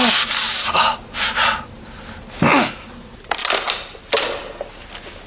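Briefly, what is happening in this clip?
A man gasping and grunting with strain, in short breaths that fall in pitch.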